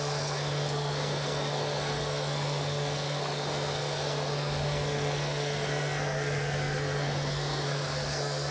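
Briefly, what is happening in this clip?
Heavy engine of railway track machinery running steadily with an even low hum.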